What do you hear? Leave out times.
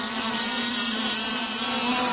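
Engines of radio-controlled model racing boats running flat out on the water: a high, steady whine from more than one engine, each wavering up and down in pitch.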